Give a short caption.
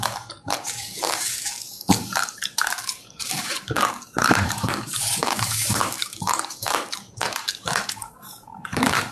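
Raw, uncooked rice grains being chewed.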